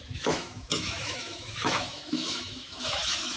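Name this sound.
frying pan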